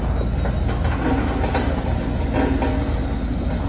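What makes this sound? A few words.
construction machinery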